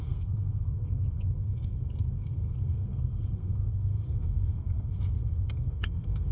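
Steady low rumble of a vehicle on the move, heard from inside the cab, with a few faint clicks near the end.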